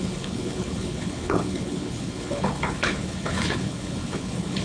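A few faint, short clicks and taps, scattered irregularly over a low steady hum.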